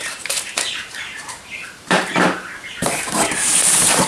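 Cardboard printer box being handled and its flaps pulled open: a few scattered knocks and scrapes, then a longer rustling scrape of cardboard in the last second and a half.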